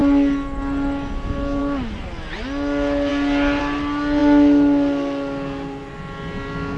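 Electric motor and propeller of an FMS 2000mm DeHavilland Beaver RC model plane whining steadily in flight. About two seconds in, the pitch dips sharply and comes straight back up. A low wind rumble runs underneath.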